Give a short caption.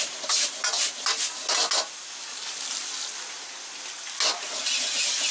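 Noodles and vegetables sizzling in a hot wok, with a steel ladle scraping the food around and knocking against the wok in several quick clusters of strikes.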